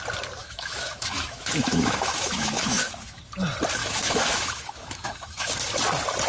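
Muddy shallow water splashing and sloshing irregularly as large fish thrash and are grabbed by hand.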